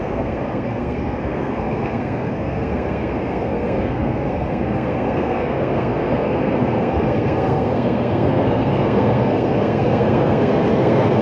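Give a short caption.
Chicago 'L' rapid-transit trains running on the elevated tracks.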